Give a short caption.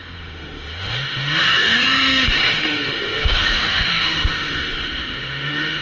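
Ski-Doo Freeride 146 snowmobile's two-stroke engine with an aftermarket GGB exhaust, revving up and falling back again and again under throttle in deep snow.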